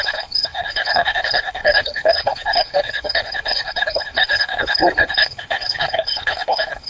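Handheld spirit box sweeping through radio stations: a choppy run of static and clipped radio fragments about three or four a second, with a brief falling voice-like snatch near the end. The investigators take fragments of it for spirit replies, "yes" and the Mohawk "tahnon she:kon" ("and hello").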